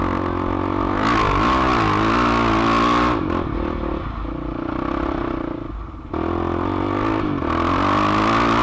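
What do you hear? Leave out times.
ATV engine revving under load as the quad climbs a steep dirt hill, pitch rising and falling with the throttle, with brief let-offs a few times.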